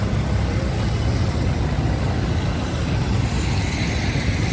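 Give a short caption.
Street traffic, cars and motorcycles driving past, under heavy wind rumble on the phone's microphone.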